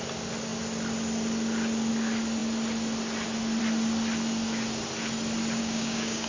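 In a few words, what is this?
filling machine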